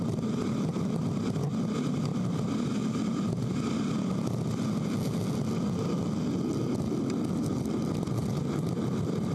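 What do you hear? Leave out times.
Steady wind and road noise on a handlebar-mounted camera while riding a Trek 7.3 FX hybrid bicycle along a road.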